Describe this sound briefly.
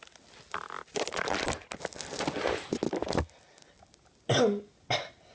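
Small plastic toy figurines being handled and set down on a wooden table: two spells of clicks, knocks and rustling.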